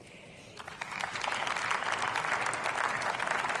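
Applause from a seated parliamentary audience: many people clapping, starting about a second in and carrying on steadily.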